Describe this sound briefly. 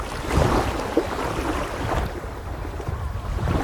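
River water lapping at the bank with wind on the microphone: a steady rush of noise that swells and eases, with no bell or voice.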